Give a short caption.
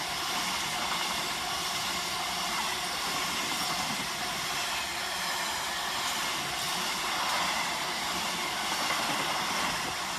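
Class 66 diesel locomotive.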